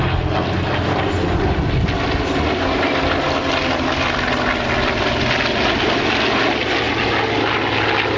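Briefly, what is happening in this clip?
Formation flypast of an F-35A Lightning II jet with two piston-engine propeller warbirds, an A-1 Skyraider and a P-51D Mustang: a loud, steady mix of jet roar and propeller engine drone.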